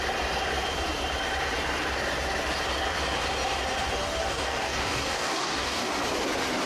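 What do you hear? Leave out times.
Electric passenger train passing through a station at speed without stopping: steady rumble of the cars with wheels clattering over the rail joints.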